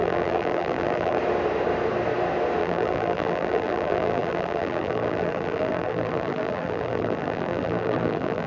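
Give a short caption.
A shop vacuum used as dust collection running steadily, with a Ridgid EB4424 oscillating edge belt/spindle sander running alongside: a loud, even whir with a faint steady hum in it.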